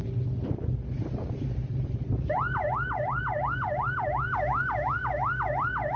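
A patrol boat's engine runs with wind on the microphone. About two and a half seconds in, a siren starts a fast yelp, rising and falling about three times a second, as a signal to a fishing boat to stop.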